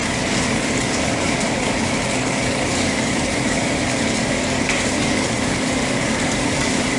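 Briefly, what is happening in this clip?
Chicken pieces sizzling steadily as they fry in a stainless steel skillet over a gas flame, with a steady hum underneath.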